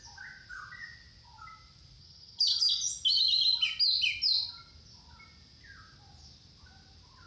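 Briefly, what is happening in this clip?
Orange-headed thrush singing.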